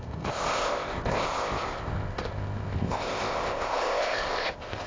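Electric WARN truck winch running under load, reeling in its cable to pull the pergola over, with a few light ticks. The motor stops near the end, followed by a few sharp knocks.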